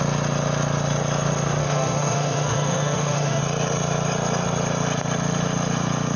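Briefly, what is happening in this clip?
Gasoline garden tiller's small engine running steadily under load as it tills soil, a continuous even drone.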